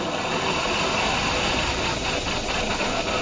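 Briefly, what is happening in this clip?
Club Car electric golf cart's drive motor and rear end running with a loud, horrible noise from the motor and rear end area, too much noise to tell by ear where in the drive it comes from.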